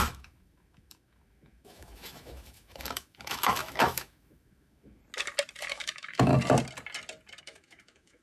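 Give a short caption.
Takeout food packaging being handled: paper wrapping rustling and a plastic container lid being peeled open. It comes in scattered bursts of crinkling, clicks and knocks.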